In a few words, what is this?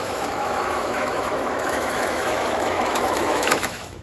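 model train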